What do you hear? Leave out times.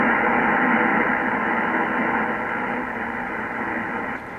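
Steady hiss of static from an Icom IC-7300 HF transceiver's speaker, tuned to 40 meters lower sideband with the attenuator and preamp off, cut off above about 3 kHz by the receive filter. It is electrical interference that the operator puts down to nearby power lines, and it buries the weak station he is trying to hear.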